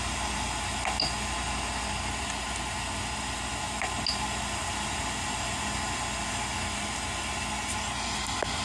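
Control knob of a Prusa i3 MK2S printer's LCD panel being pressed to select menu items: sharp clicks in two quick pairs, about a second in and about three and a half seconds in, and once more near the end, each pair ending in a short high beep. Steady fan noise from the printer, its hotend hot, runs underneath.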